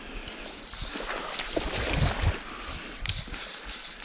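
Fly reel's click-and-pawl drag clicking steadily while a hooked silver salmon is played on the fly rod.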